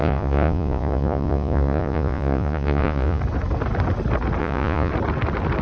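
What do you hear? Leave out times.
Wind buffeting the microphone of a camera riding on a moving motorcycle, a loud, steady rush that covers any engine sound.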